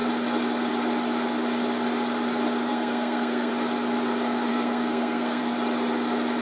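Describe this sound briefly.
Grizzly G0602 bench lathe running with its spindle turning a steel bar, a steady hum with one strong low tone. A tangential shear tool is taking a light finishing cut on 12L14 leaded steel, lubricated with lard and moly-D.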